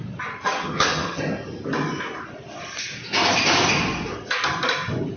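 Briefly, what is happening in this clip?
Irregular metal clinks, knocks and scrapes from hand-fitting bolts and parts into the steel tube frame of a single parallel-bar dip station.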